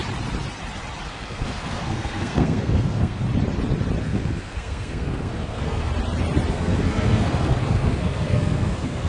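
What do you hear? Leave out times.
Wind rumbling on the microphone over the engine drone of a small twin-engine propeller plane landing on a runway.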